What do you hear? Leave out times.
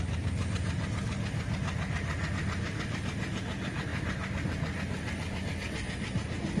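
WDP-3A ALCO diesel locomotive passing under power.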